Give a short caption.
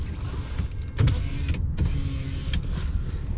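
Approaching Norfolk Southern diesel locomotive's air horn sounding the grade-crossing signal.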